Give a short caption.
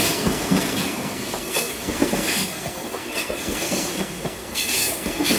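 A train passing through a railroad level crossing.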